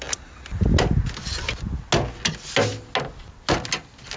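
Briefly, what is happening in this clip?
Plastic push-clips snapping out of a 1992 Mazda Miata's door panel as the door card is pried and pulled off the door: a string of sharp snaps and clicks.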